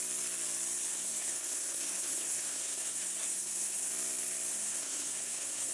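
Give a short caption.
Gas-powered string trimmer running at high speed while cutting grass.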